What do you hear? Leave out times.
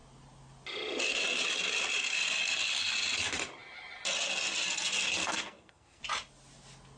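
Die-cast toy ambulances handled in a cardboard box: many small metal-and-plastic clicks and clinks.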